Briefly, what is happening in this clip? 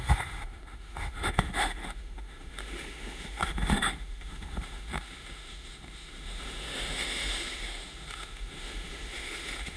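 Snowboard sliding down a groomed piste, its edges hissing and scraping on the snow in a steady rush that swells with each turn.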